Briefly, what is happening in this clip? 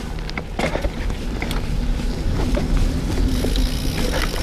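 Mountain bike riding over a dirt trail, heard from the handlebar: tyre noise on the dirt with clicks and rattles from the bike.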